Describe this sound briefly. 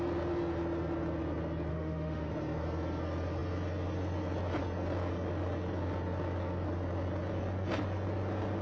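A vehicle engine running steadily at cruising speed, heard from on board with a loud, even low hum and road noise. Pitch and level stay constant.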